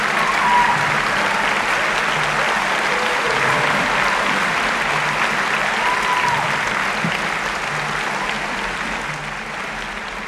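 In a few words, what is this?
applause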